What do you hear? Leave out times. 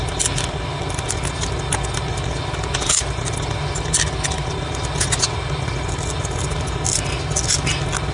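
Small scraping and clicking of a tool working old screen adhesive off a phone's frame.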